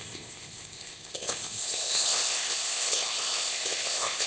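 Onions and tomato sizzling in hot oil in a kadai while a spatula stirs them, scraping and tapping against the pan. The sizzle swells about one and a half seconds in.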